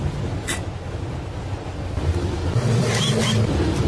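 Light metal clicks as the aluminium bearing plate is handled, then rubbing and scraping from about three seconds in as screws are set into the bearing retainer and turned with a screwdriver.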